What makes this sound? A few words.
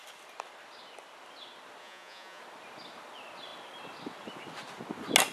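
softball bat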